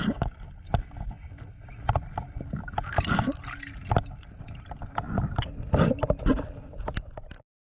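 Muffled underwater sound picked up by a diver's camera: water moving and gurgling, with many sharp knocks and clicks and a few louder swells of noise. It cuts off suddenly near the end.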